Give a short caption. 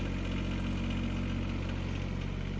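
LS compact tractor's diesel engine running steadily while its front loader works, with a few short thumps.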